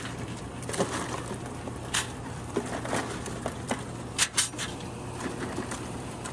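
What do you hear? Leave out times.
Live blue crabs clattering as they are picked out of an ice chest and dropped into an aluminium boiling basket: irregular clicks, scrapes and knocks of shell on shell and on metal, over a steady low hum.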